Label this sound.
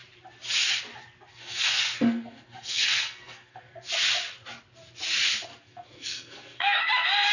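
broom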